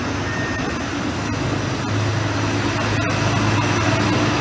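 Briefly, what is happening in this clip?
A motor vehicle passing along the street.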